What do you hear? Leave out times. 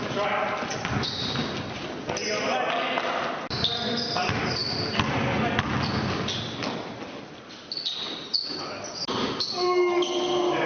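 Indoor basketball game in a gym hall: players' voices with a basketball bouncing on the hardwood floor, echoing in the hall.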